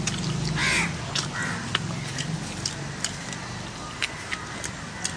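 A crow caws once, harshly, about half a second in, with a fainter second call just after, over scattered soft clicks of hand-eating and chewing.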